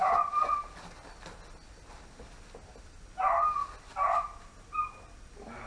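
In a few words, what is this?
dog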